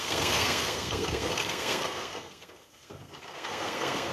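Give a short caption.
Strong wind gusting, the noise swelling and falling in waves.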